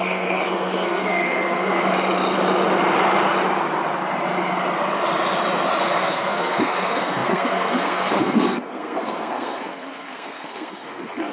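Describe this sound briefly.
Wind on the microphone of a camera riding on a moving bicycle, with road noise.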